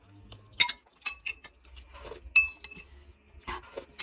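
Metal spoon and fork clinking against a ceramic bowl: several sharp taps, some with a brief ring, while soup noodles are scooped out.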